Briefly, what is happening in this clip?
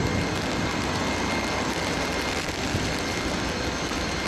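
Boeing 747-400 during pushback: a steady jet whine over a broad rumble and hiss.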